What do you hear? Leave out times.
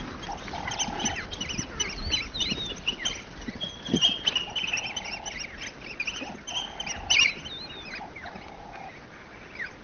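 Pack of African wild dogs twittering and squeaking as they feed on a kill.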